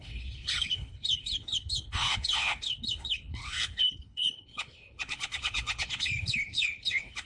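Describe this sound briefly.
Young Javan myna (jalak kebo) singing without pause: phrases of fast, rapidly repeated harsh notes and chatter, broken by short gaps.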